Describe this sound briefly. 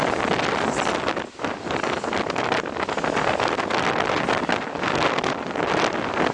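Double-stack intermodal freight cars rolling past on the rails, mixed with strong wind buffeting the microphone.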